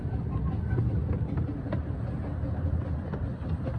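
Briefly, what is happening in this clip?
Miniature steam train running on its track, heard from a passenger car behind the locomotive: a steady rumble of wheels and running gear.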